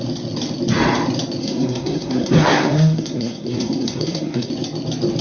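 Hand whisk beating a runny egg, sugar and melted-butter batter in a glass bowl: a quick, steady run of wet swishes and light clicks against the glass.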